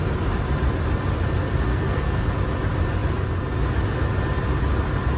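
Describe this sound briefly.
Steady machinery drone of a ship's engine room: a deep, continuous rumble with a faint steady whine above it.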